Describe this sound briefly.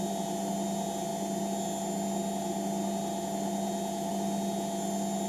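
Pro Action A105QW front-loading washing machine spinning steadily at 800 rpm in its final spin: a constant motor and drum whine that holds one pitch throughout.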